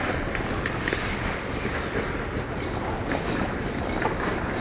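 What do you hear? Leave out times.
Ice skates gliding and scraping across rink ice.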